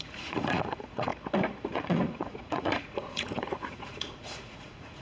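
Handling and movement noise close to the microphone: irregular clicks, rustles and scuffs that die down after about four seconds.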